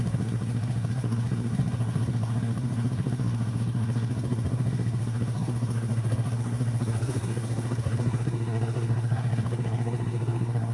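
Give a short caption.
Suzuki LT230S quad's air-cooled single-cylinder four-stroke engine idling steadily.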